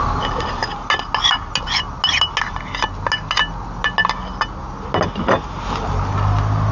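Metal spoon stirring in a small cup, clinking against its side in a quick, irregular run of sharp clinks with a light ring, the last one, about five seconds in, the loudest.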